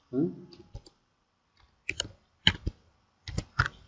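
Computer keyboard keystrokes: about seven sharp, separate clicks at an uneven pace as a word is typed. A brief murmur of the voice comes about a third of a second in.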